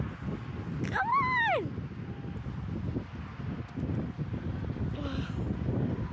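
Wind buffeting a phone microphone outdoors, with handling noise throughout. About a second in comes one high call that rises and falls over most of a second.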